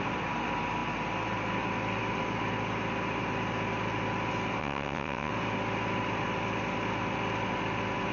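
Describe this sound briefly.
Volvo FM 370 refuse truck's diesel engine idling steadily.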